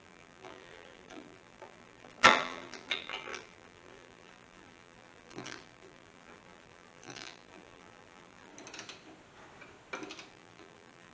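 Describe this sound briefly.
Ratchet wrench on the crankshaft pulley bolt clicking in uneven bursts as it is swung back and forth to turn the engine by hand and walk the stretch-fit AC compressor belt off.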